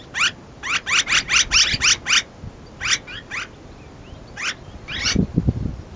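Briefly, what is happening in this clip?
Red-rumped swallows giving short chirping calls in quick runs.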